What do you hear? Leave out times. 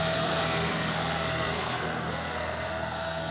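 Elgin Pelican mechanical street sweeper running past at close range with its gutter broom sweeping the curb: a steady engine hum under a loud brushing rush.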